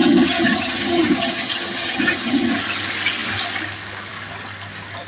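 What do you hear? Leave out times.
A toilet flushing powerfully.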